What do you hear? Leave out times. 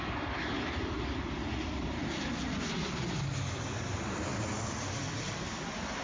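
Twin-engine jet airliner passing low overhead on final approach to land.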